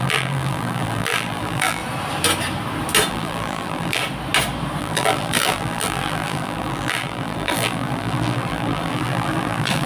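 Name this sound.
ladle and pan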